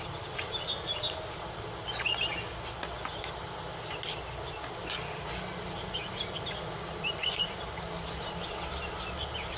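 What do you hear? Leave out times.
Crickets chirping faintly in a steady, fast pulsing trill, with short bird chirps now and then and a few sharp clicks.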